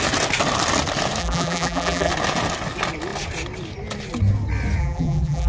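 Plastic snack packets rustling and crinkling as they are handled, loudest in the first second or so. Background voices and bird calls follow, and a low hum comes in near the end.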